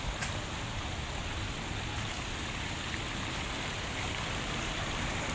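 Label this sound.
fountain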